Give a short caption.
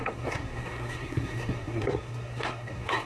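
Clear plastic clamshell lid of a takeout sandwich container being pried off and handled.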